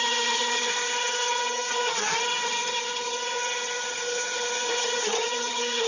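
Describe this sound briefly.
An RC airboat's A2212 2200KV brushless airplane motor spinning an EP6035 air propeller at high throttle: a steady, high, motor-like whine with many overtones. Its pitch dips briefly several times as the throttle is eased and picked up again.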